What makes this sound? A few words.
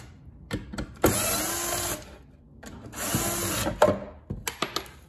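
power screwdriver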